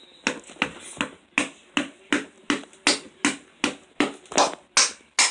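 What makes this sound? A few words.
hand slap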